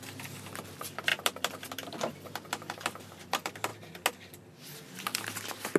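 Hands working on a scooter's plastic handlebar controls and body panels: a run of irregular small clicks and taps. The sound cuts out abruptly near the end.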